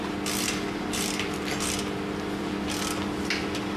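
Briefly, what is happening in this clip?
Irregular clicks and small metallic knocks from a ratchet and hand tools as the compression tester is unscrewed from one cylinder of a VW 2.0 TDI diesel head and fitted to the next. A steady low multi-tone hum runs underneath.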